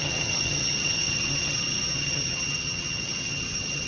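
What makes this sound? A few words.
jet engine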